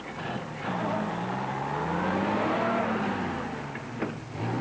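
An engine running and revving, its pitch climbing over the first few seconds, dipping, then rising again near the end.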